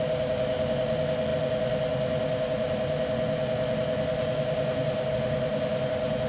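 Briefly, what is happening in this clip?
Station departure buzzer ringing steadily on two close pitches with a slight flutter, signalling the train's departure.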